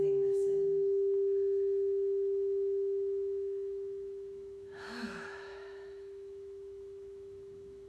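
A singing bowl tuned to G, for the throat chakra, rings on as one steady pure tone after the rim has been rubbed, slowly fading away. About four and a half seconds in there is a long breath out.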